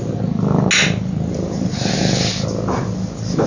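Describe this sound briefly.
Domestic cat purring steadily as it is stroked, a low pulsing rumble.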